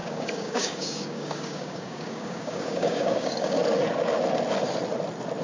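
Longboard wheels rolling on asphalt, a steady rumbling that grows louder about halfway through, with a couple of sharp clicks in the first two seconds.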